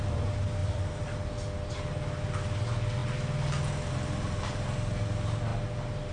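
A steady low mechanical hum with a faint steady tone above it, a few faint clicks, and a short sharp hiss near the end.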